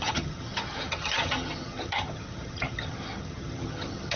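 A metal utensil clicking and scraping against a plastic bowl of sauce, in short irregular clicks, the sharpest about two seconds in and a quick pair near the end.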